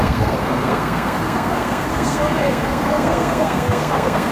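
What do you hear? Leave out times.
Bus diesel engine idling steadily, with people's voices chattering in the background.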